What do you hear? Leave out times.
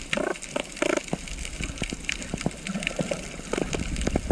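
Underwater coral-reef ambience recorded from a camera underwater: a constant fine crackling of the kind snapping shrimp make on reefs.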